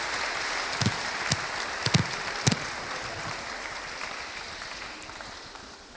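Congregation applauding, the clapping thinning out and dying away near the end, with a few sharper knocks in the middle.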